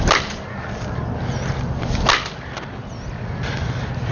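A cricket ball struck by a willow cricket bat that has cracked again through its glued repair: one sharp crack about a third of a second in, then a second sharp knock about two seconds in.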